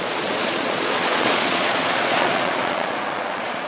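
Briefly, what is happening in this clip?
Sea waves breaking and washing up a pebble beach.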